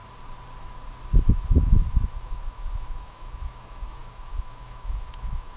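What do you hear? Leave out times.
Soft, low thumps of a paintbrush dabbing paint onto a canvas lying on a table, in irregular clusters, with a faint steady hum throughout.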